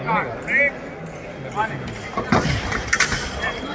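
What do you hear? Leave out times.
Echoing sports-hall ambience with distant voices.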